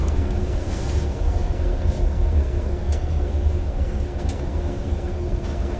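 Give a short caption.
Steady low engine and road drone heard from inside a moving coach bus.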